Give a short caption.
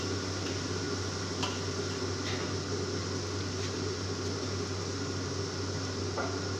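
Steady running of a commercial gas wok burner and extractor hood, with a few scattered clinks of a metal ladle and spatula against the wok.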